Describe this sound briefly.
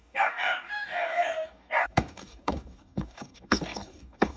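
Crated puppies whining and yelping in a run of high, wavering cries.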